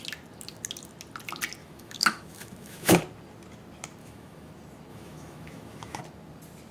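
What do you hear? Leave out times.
Water poured from a pitcher over a plastic ice-ball mold, splashing and dripping into a glass bowl in a rapid run of small splashes. A sharp knock.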